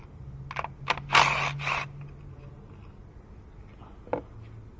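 Milwaukee M12 Fuel cordless power tool running in a few short bursts between about one and two seconds in, spinning out the ignition-coil bolts on the valve cover, over a steady low hum. A single sharp metallic click about four seconds in.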